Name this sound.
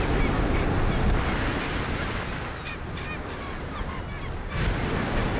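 orca and surf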